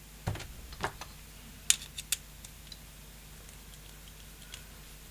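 A few light clicks and taps of a small tool against a brass lock body as a grub screw is being worked out, the sharpest about one and a half seconds in, then faint ticks.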